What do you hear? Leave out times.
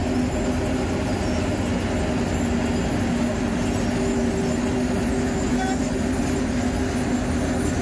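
Heavy construction machinery engines running steadily, a continuous drone, with a few short horn toots.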